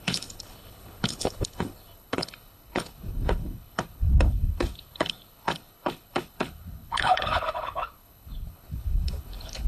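A hammer knocking on the hard baked salt crust over a whole turbot, about a dozen sharp taps roughly half a second apart that crack the crust open. About six and a half seconds in, a turkey gobbles once.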